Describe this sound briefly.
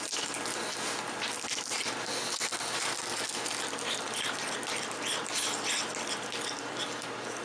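A cat chewing.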